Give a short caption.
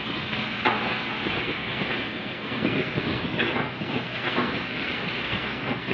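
Excavator's diesel engine running under load while its bucket strokes through the water to paddle the barge it stands on, with water churning and splashing.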